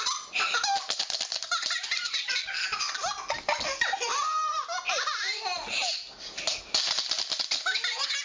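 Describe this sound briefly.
A baby laughing in repeated belly-laugh bursts, high and loud.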